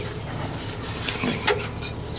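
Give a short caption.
Irregular light clicks and clinks of hand work over a steady hiss and a faint low hum.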